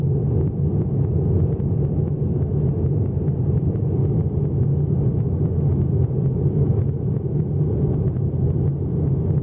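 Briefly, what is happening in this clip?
Steady cabin noise of an Airbus A319 airliner in flight, heard from a window seat over the wing: an even, unbroken rumble of engines and airflow.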